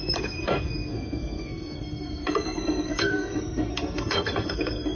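A spoon tapping and clinking against a glass bowl and mayonnaise jar, four or five sharp separate knocks, while mayonnaise is spooned onto a potato, carrot and pea salad. A faint steady hum runs underneath.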